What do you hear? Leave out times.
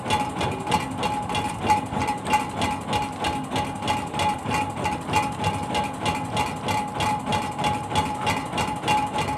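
A fishing boat's inboard engine running steadily at idle.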